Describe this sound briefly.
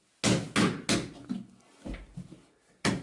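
Irregular run of sharp knocks and slaps, several in quick groups of two or three, some with a dull thud beneath.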